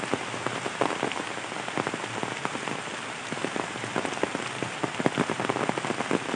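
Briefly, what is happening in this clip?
Heavy rain falling on trees and leaf-covered ground: a dense, steady hiss with many individual drop hits.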